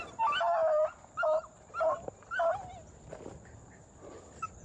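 Beagles giving tongue on a rabbit's trail: a quick run of about five short, high yelping barks in the first three seconds, then only faint distant calls.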